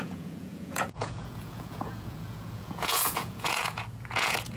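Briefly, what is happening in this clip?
A hand squishes clear slime packed with foam beads, making dense crackling and crunching.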